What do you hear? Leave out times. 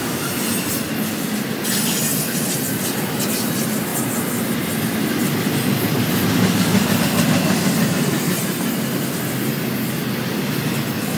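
An eastbound BNSF double-stack container train rolling past, its steady wheel-on-rail rumble broken by occasional high-pitched wheel squeals and a few sharp clacks.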